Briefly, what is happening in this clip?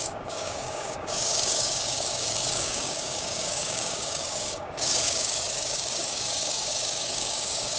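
Sandpaper held by hand against a redwood vase spinning on a wood lathe: a steady hiss of abrasive on turning wood, over the hum of the lathe's electric motor. The hiss is broken by several brief gaps.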